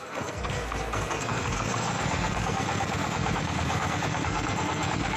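Small stationary diesel engine of a generator set being hand-cranked and catching about a second in, then running steadily with a fast, even beat.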